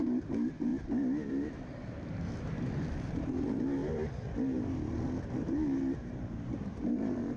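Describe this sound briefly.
Off-road racing motorcycle engine revving up and down over and over, as the rider works the throttle and gears along the trail.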